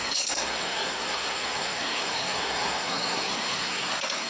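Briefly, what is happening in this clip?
Steady background hiss with a few short, light clicks and knocks.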